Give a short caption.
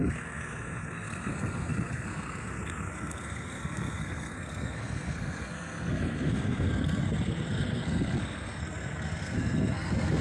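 Tractor engine running close by while it turns with its reversible plough lifted.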